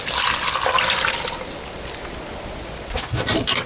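Water poured from a drinking glass into a stainless-steel pot of cut vegetables, splashing for about the first second and a half. Near the end, a metal spoon clinks against the pot a few times.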